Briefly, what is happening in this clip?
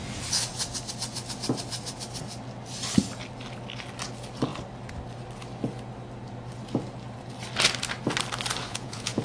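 Kraft paper crinkling and rustling in irregular bursts as a gimbap roll is wrapped in it by hand.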